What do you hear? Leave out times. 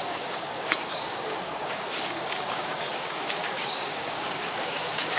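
Steady high-pitched drone of forest insects, with scattered small clicks.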